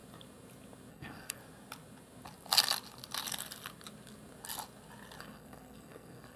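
Crunching bites and chewing of a fried apple pie in a crisp wrapper: a loud crunch about two and a half seconds in, a run of smaller crunches right after, and another crunch about four and a half seconds in.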